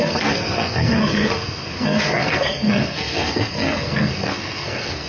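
Weaned piglets grunting softly in short, scattered grunts, about one a second.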